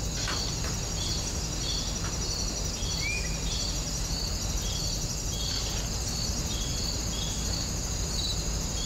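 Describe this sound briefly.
Steady chorus of crickets or bush-crickets.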